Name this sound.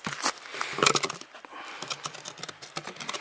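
ice pick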